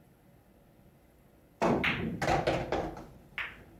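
Pool shot hit hard: a sharp cue strike on the cue ball about two seconds in, then a quick run of clacks and knocks as the balls hit each other and the cushions on a two-rail kick, and one last knock about a second and a half later.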